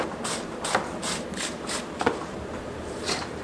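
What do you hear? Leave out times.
A large pot of water at a rolling boil over a burner, a steady roar.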